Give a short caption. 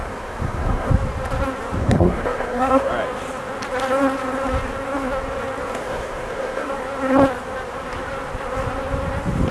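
Honey bees humming steadily around a hive that has just been opened and worked. Several sharp wooden knocks come through it as the hive boxes and lid are set in place.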